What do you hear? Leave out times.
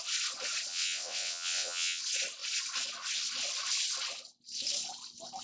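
Rice being washed in water.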